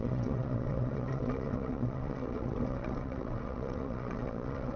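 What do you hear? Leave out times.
Riding noise of a bicycle on a paved path, picked up by the camera on the bike: a steady rumble of tyres on asphalt and frame rattle, with a low hum and wind on the microphone.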